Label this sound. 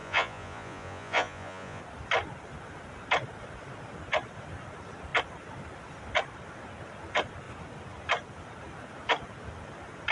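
clock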